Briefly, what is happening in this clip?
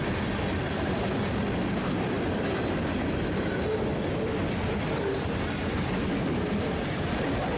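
Freight train's covered hopper cars rolling past close by: a steady, loud rumble of steel wheels on the rails.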